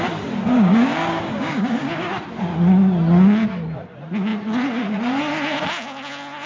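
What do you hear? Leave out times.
Off-road rally cars' engines revving hard, the pitch climbing and dropping quickly with throttle and gear changes.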